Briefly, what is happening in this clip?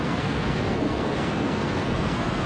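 Loud wind rushing over the microphone of a camera out in the open airstream.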